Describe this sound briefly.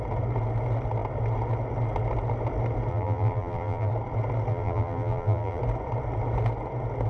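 Steady, deep wind rumble buffeting the microphone of a handlebar-mounted GoPro Hero 4 on a moving bicycle.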